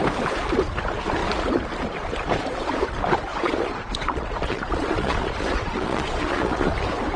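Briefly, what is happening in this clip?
Water lapping and splashing against a moving kayak's hull on a choppy lake, with wind rumbling on the microphone.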